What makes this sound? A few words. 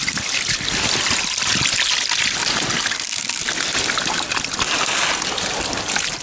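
bucket pouring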